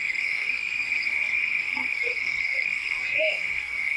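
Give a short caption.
A chorus of insects droning steadily at one high pitch, loud and unbroken.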